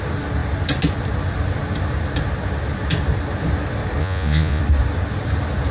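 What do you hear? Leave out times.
Scattered sharp clicks and taps of a screwdriver and small metal parts as screws are worked out of a Lasko box fan motor, about seven irregular clicks over a steady low background noise.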